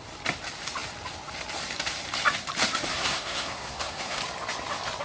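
Footsteps running through dry leaf litter and brush: a quick, irregular series of crunches and snapping twigs.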